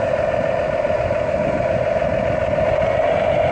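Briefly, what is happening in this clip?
Radio-controlled scale Volvo wheel loader driving, giving a steady engine-like drone.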